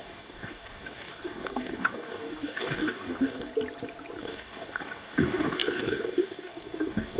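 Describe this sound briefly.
Water surging and gurgling around an underwater camera in shallow, wind-chopped water: irregular sloshing rushes with scattered clicks.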